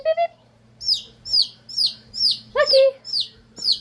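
A baby chick peeping loudly and repeatedly, a quick run of short, high, falling peeps about three a second. This is the insistent peeping of a young chick that has got out of its cage and is alone.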